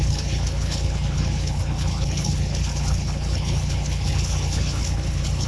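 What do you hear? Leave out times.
Steady, unchanging low drone of a running engine, with the hiss of irrigation sprinklers spraying water over the crop.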